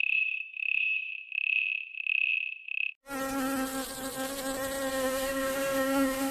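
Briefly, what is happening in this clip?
A run of separate insect sounds.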